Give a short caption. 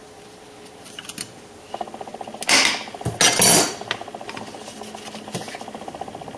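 Steel knife blade prying at the edge of a JBL Flip 5 speaker's fabric-covered grille: scattered clicks and snaps with several longer scraping strokes as the grille is worked loose from the plastic body.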